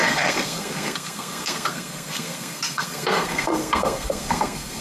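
Handling noise from working on a small generator by hand: scattered light clicks and clinks of wire and small parts, over rustling from a jacket rubbing on a chest-worn microphone.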